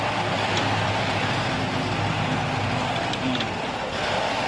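Steady low mechanical hum, like an engine or machine running, with a few faint clicks.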